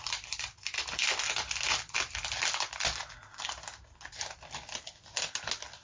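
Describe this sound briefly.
Packaging and craft paper crinkling and rustling as it is handled and unwrapped.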